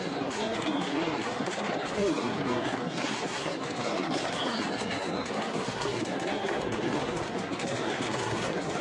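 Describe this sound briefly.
Massed fireworks going off all over a city: a continuous rattle of overlapping bangs and crackling.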